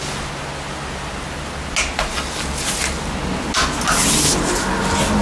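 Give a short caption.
Scattered metallic clicks and taps of hand tools on the engine's timing-chain hardware.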